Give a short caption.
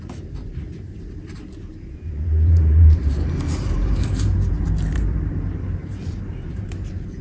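A marker pen writing on a small slip of paper, faint scratchy strokes.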